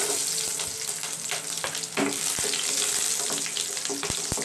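Chopped shallots sizzling in hot oil with mustard seeds in a steel kadai, loudest as they go in, with scattered crackling pops. A wooden spatula stirs them, knocking twice against the pan near the end.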